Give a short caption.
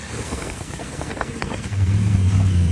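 Side-by-side UTV engine driving a trail with the throttle coming on and off.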